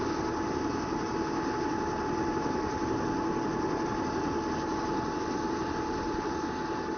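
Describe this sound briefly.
Helicopter running on the ground.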